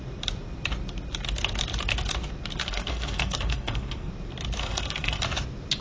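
Typing on a computer keyboard: quick runs of keystrokes with a short pause a little past the middle.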